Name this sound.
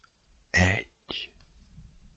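voice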